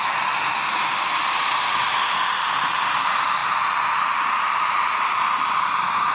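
PIKO H0-scale model of a PKP EU07 electric locomotive with a sound decoder, playing a steady rushing, hiss-like running sound through its small onboard speaker as it passes. The sound is thin, with almost no bass.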